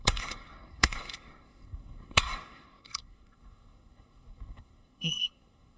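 Three shotgun shots, irregularly spaced over about two seconds, are the loudest sounds. A short high whistle follows near the end.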